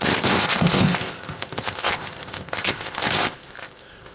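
The car door's plastic dust sheet crinkling and rustling as it is peeled off the door's sticky sealant. The crackling is heaviest in the first second, comes again in a few bursts, and dies down near the end.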